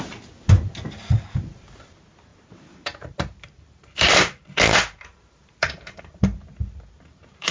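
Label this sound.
impact driver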